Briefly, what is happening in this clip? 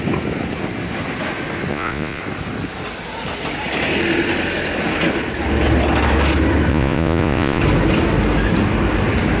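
Busy street sounds.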